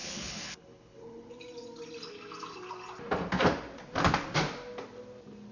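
Kitchen handling sounds: a steady hiss cuts off abruptly under a second in, then a refrigerator door is pulled open and pushed shut with a few short swishes and knocks, and a sharp click comes at the very end.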